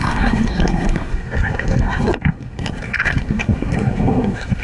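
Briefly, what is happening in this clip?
Underwater sound picked up through an action camera's waterproof housing: a rough, muffled water rush with scattered sharp clicks and knocks.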